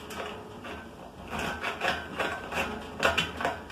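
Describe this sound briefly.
A stainless steel post being unscrewed by hand from a Cornelius keg: a run of faint metallic clicks and rubs as the loosened threads turn.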